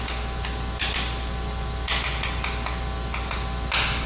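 Chalk tapping and knocking on a blackboard while characters are written: a run of short, irregular clicks, the sharpest about one second, two seconds and nearly four seconds in.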